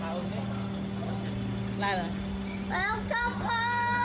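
A car engine idling steadily with a low hum. About two seconds in, and again from about three seconds in, a high-pitched voice calls out in long held notes that fall in pitch at the end.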